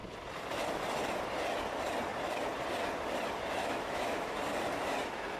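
TGV high-speed train passing close by at speed: a loud rush with a regular beat, about two to three a second, as the wheelsets and cars go by. It drops away about five seconds in.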